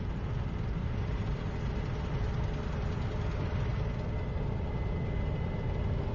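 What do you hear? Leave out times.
Case IH combine harvester running under load while cutting wheat: a steady, loud drone of engine and threshing machinery.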